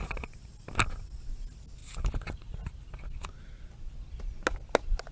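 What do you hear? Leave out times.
Scattered clicks and knocks of handling over a low rumble: the camera being gripped and moved, and plastic tackle boxes pushed about on a wooden picnic table.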